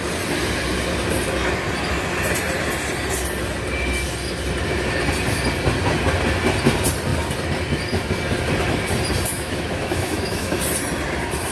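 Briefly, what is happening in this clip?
Freight train of tank cars rolling past close by: a steady rumble of steel wheels on rail, with sharp clicks as wheels cross rail joints and now and then a brief high wheel squeal.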